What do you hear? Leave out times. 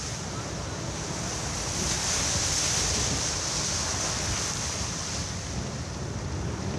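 A vehicle ploughing through a deep mud puddle, heard from inside the cab: a steady rush of splashing water over the engine running underneath.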